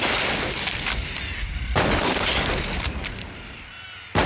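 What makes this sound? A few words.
rifle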